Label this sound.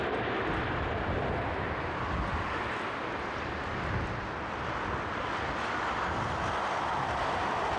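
jet airliner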